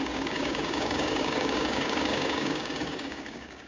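Freshly oiled Singer treadle sewing machine running under foot pedalling, its mechanism giving a fast, even clatter that dies away over the last second or so as the treadle stops.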